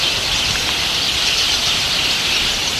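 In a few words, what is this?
songbirds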